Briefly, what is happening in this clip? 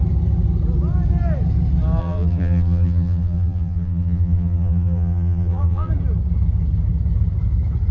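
Pickup truck engines running at close range with a loud, steady deep rumble. People's shouts and whoops come over it in several short bursts in the first two-thirds.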